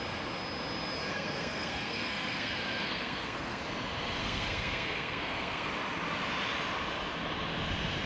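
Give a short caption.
Jet airliner engines running with a steady, even roar.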